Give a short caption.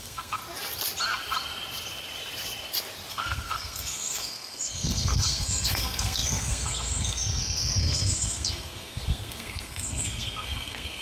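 Birds chirping and calling over and over, short high notes, some in quick repeated runs.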